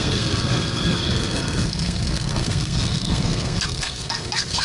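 Rice frying and crackling on a hot iron tawa, a steady sizzle over a constant low rumble. Near the end a few short sharp clicks.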